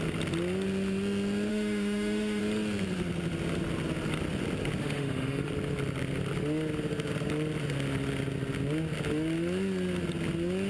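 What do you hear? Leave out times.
Snowmobile engine revving up and down over and over as the throttle is opened and eased off along the trail.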